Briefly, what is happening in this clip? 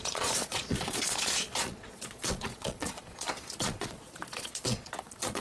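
Slime being stretched, squeezed and pressed by hand: irregular runs of crackling and squishing as it pulls apart and folds.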